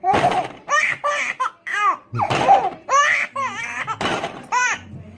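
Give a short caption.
A baby laughing in a run of short, high-pitched bursts of giggles.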